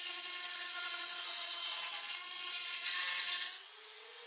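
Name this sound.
rotary tool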